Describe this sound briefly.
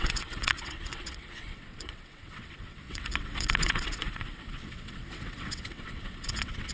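Mountain bike riding fast down a rocky dirt trail: tyres rolling over dirt and stones while the bike rattles and knocks over the bumps, with several louder sharp clacks at irregular moments.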